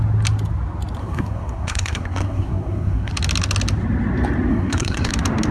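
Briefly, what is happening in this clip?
Bruder toy Liebherr crane's hand-cranked plastic winch being turned, ratcheting in about five quick runs of rapid clicks.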